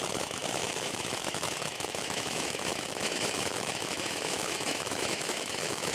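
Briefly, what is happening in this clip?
Ground firework fountain spraying sparks: a steady loud hiss filled with dense, fast crackling.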